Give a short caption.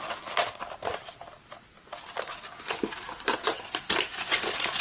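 Cardboard product box handled and opened with scattered clicks and rustles.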